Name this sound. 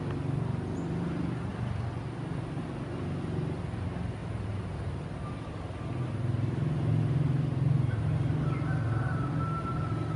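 diesel locomotive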